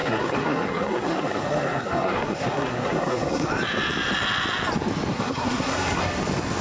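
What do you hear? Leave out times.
Steady ride and ambient noise inside a moving Wonder Wheel swinging car.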